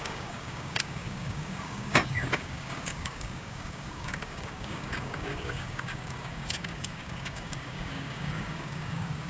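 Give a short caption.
Scattered clicks and knocks of hands working parts loose on top of a car engine, over a steady low hum.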